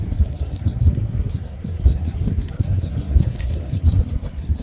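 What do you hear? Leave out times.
Cricket trilling.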